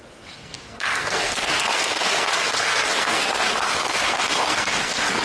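Audience applause breaking out suddenly about a second in: many hands clapping in a dense, steady wash that eases slightly near the end.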